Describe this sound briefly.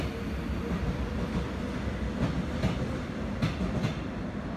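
Korail 321000-series electric multiple unit pulling into a station and slowing. The wheels clack over rail joints, the clacks growing sparser as it slows, over a steady low rumble.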